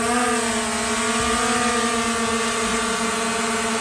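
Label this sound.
drone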